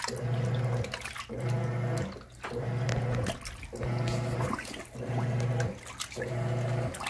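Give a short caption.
Giantex portable washing machine agitating a load.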